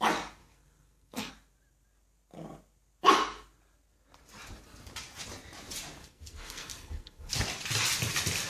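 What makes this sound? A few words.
puppy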